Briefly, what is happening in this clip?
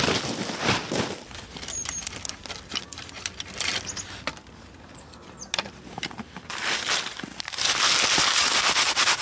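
Close-up handling sounds while setting up camp: nylon tent stuff sack and pack gear rustling, boots crunching on gravel, and a single sharp crack.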